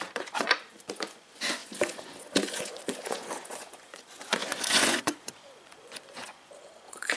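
Homemade slime of liquid craft glue and liquid soap being squeezed and kneaded by hand in a plastic tray: irregular wet squelches and crackles, loudest a little past the middle.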